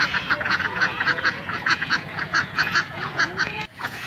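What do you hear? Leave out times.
A flock of domestic ducks quacking, with many quick, overlapping calls.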